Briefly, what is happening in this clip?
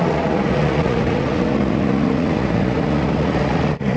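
Suzuki GSX-R750 inline-four engine pulling hard from a standstill.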